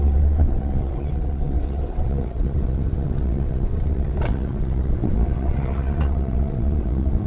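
Alfa Romeo 75 driving along the road, heard from inside the cabin: steady engine and road rumble that eases off about half a second in.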